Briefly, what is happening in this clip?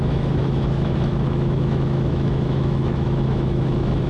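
2003 Suzuki Intruder 1400's V-twin engine running through a Vance & Hines Classic exhaust at a steady cruising speed, with wind rushing past.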